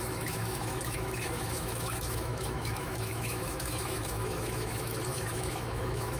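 Kitchen tap running steadily into a steel basin of water in a stainless-steel sink, with light splashing as hands rinse goat intestine in the water.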